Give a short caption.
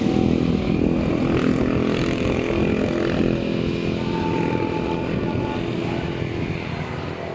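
Street traffic.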